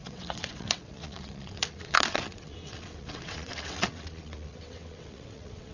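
Thin plastic wrapping bag crinkling as hands unwrap it, with several sharp crackles; the loudest comes about two seconds in.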